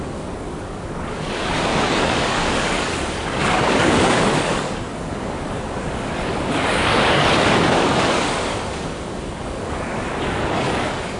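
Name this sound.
ocean waves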